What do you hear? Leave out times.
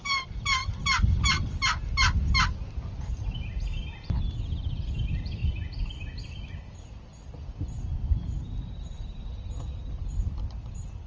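Wild Rio Grande turkeys gobbling.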